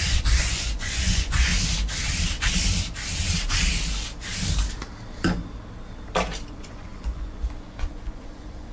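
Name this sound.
lint roller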